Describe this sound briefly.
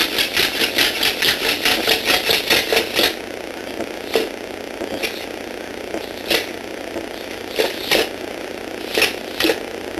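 Small Lego Technic walking robot clattering on a wooden floor.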